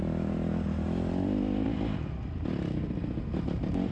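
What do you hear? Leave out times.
Honda CRF150RB dirt bike's 150cc four-stroke single-cylinder engine under way: it revs up and drops back again and again as the rider shifts through the gears.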